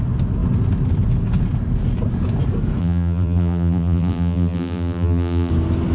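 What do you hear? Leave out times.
Road noise inside a moving car's cabin: a steady engine and tyre drone.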